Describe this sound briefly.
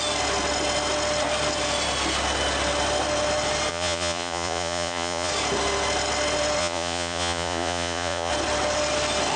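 Firewood processing machine running steadily, its saw cutting through logs over a constant machine hum, with a few brief knocks of wood on the machine.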